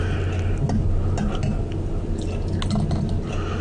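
A glass teapot of brewed oolong tea being handled at the lid: a few light, sharp clicks and taps of glass, with soft dripping liquid sounds.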